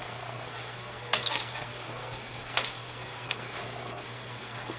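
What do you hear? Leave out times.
Steady low electrical hum with a few faint clicks and rustles of small tools and a plastic cup of water being handled.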